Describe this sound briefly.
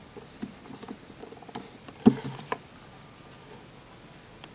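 Scattered light taps and clicks of plastic Littlest Pet Shop figurines being handled and moved about on carpet, over faint room hiss.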